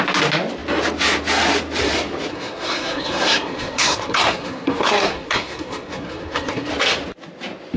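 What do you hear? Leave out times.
Handling noises from fitting a self-adhesive foam floor mat: backing paper rustling and peeling, with scattered clicks and knocks as the mat is pressed and worked into place.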